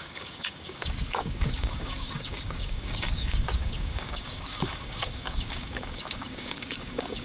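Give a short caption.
Birds peeping.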